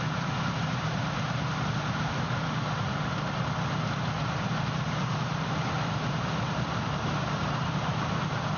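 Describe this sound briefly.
CLAAS Mega Dominator 204 combine harvester running steadily while cutting and threshing winter barley: a steady low engine drone under an even mechanical rush.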